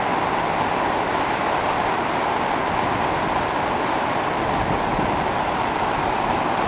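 Steady rushing of a muddy river swollen by rainy-season flow in the valley below, an even wash of water noise with no breaks.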